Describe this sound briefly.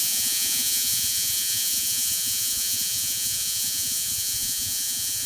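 Mani bomb (a small fizzing bath bomb for hand soaks) fizzing as it dissolves in water.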